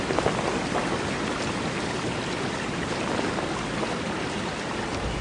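Shallow creek water trickling steadily over stones and leaves, a constant watery hiss with small faint ticks.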